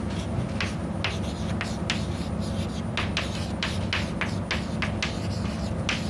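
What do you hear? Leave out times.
Chalk writing on a chalkboard: a run of short, irregular taps and scratches as words are written out.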